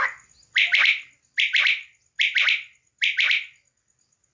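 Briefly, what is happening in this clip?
Female quail calling.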